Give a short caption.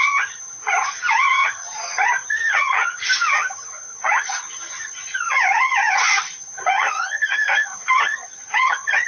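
Newborn puppies whimpering and squeaking while they nurse.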